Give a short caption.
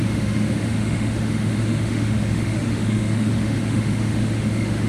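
Cabin noise of a Boeing 777-200LR taxiing, its GE90 turbofan engines at idle: a steady low hum with a faint high whine.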